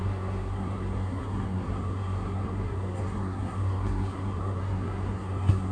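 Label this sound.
room tone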